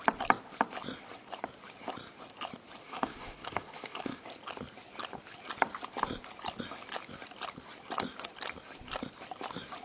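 Bernese mountain dog licking frozen yogurt out of a plastic cup: a fast, irregular run of wet tongue smacks and clicks, several a second.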